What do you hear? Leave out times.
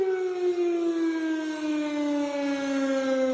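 Sentry 7V8 outdoor warning siren sounded as a noon whistle test.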